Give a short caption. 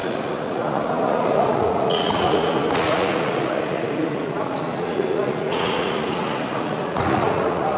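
Echoing gymnasium ambience: indistinct voices of players talking across the hall, with occasional thuds of basketballs bouncing on the hardwood court.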